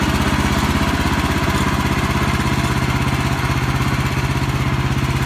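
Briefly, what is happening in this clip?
Small gasoline engine of a Norwood LumberMate LM29 portable bandsaw mill running steadily.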